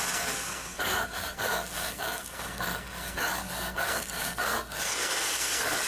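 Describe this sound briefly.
A man breathing hard into a large plastic bag.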